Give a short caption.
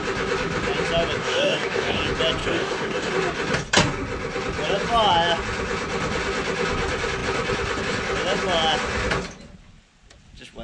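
Classic Mini's A-series four-cylinder engine started on a fresh battery after months of sitting.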